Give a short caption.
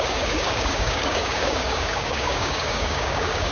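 Shallow rocky river running over stones, a steady rush of water through small riffles.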